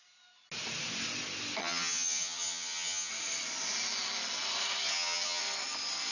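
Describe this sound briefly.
Handheld electric circular saw running and cutting through pine boards, a steady motor whine with the rasp of the blade in the wood.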